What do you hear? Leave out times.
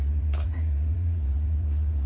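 A steady low hum, with a few faint clicks and scrapes from hands handling the pedal parts while greasing threads.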